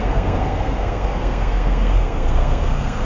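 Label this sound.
traffic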